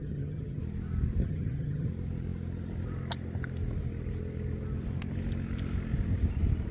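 Steady drone of an engine running, with a few faint clicks.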